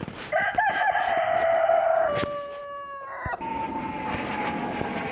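A rooster crowing one long drawn-out crow of about three seconds, starting about half a second in and stepping down in pitch near its end. It breaks off sharply and gives way to a steady drone that falls slowly in pitch.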